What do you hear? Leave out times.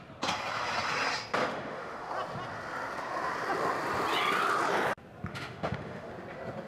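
Skateboard wheels rolling on rough asphalt and concrete, with sharp clacks of the board snapping and landing.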